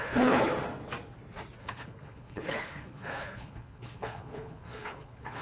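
A person sobbing: uneven gasping breaths and sniffs, the loudest sob just after the start.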